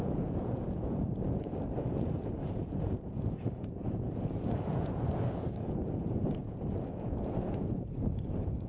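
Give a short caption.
Footsteps crunching through snow on lake ice at a hurried pace.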